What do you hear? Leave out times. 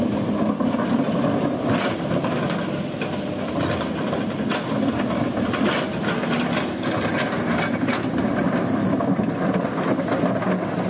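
Kobelco hydraulic excavator running steadily under load while its steel bucket scrapes and scoops through a pile of broken rock, the rocks clattering and knocking against the bucket and each other.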